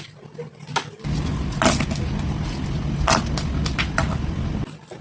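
Knife cutting red chillies on a wooden cutting board: two sharp cuts about a second apart. Then a steady low rumble with three sharp clicks runs for about three and a half seconds and cuts off suddenly.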